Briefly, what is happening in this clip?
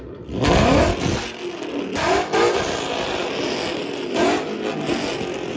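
Muscle car engines idling and being revved, with about five quick rev blips that rise sharply in pitch over a steady engine drone.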